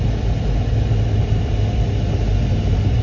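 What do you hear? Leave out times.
Car driving slowly over a snow-covered street, heard from inside the cabin: a steady low rumble of engine and tyres, with a few brief knocks.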